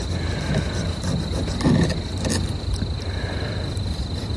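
Insects trilling steadily in one continuous high-pitched tone, with a faint click about two and a half seconds in.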